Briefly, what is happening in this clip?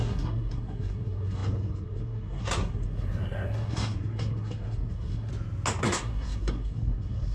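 Scattered metallic clicks and knocks of hand work with tools and fittings over a steady low hum.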